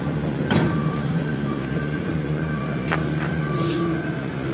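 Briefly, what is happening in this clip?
A road-milling machine and a Cat 246D skid-steer loader working the milled asphalt: a steady, loud diesel drone.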